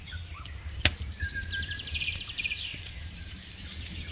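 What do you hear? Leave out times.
Wood campfire crackling.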